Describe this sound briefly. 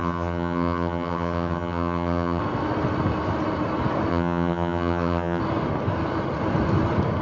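Electric dirt bike riding along a dirt trail: a steady electric motor whine that drifts slightly in pitch with speed, over tyre rumble on the track and wind on the microphone.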